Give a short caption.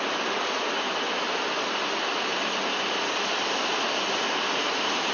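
E5-series Shinkansen train moving slowly along the platform: a steady rushing noise with a thin, high, steady whine over it.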